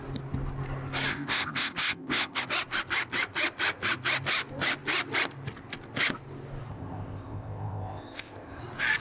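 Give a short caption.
Ryobi 18V cordless drill driving a screw into an antenna mount base, the motor running with a steady hum.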